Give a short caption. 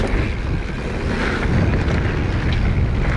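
Mountain bike descending a dirt trail: wind rushing over the microphone and tyres rumbling over dirt and gravel, with frequent short clicks and knocks as the bike rattles over bumps.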